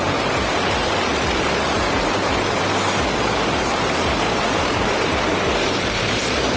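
Loud, steady rush of wind buffeting the camera microphone: the slipstream at a jump plane's open door and then in tandem-skydive freefall.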